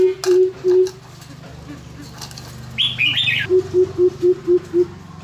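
Greater coucal giving its deep hooting call: a run of evenly spaced low hoots, about four a second, that stops about a second in, then a second run of six hoots starting about three and a half seconds in. A brief higher chirping call comes between the two runs.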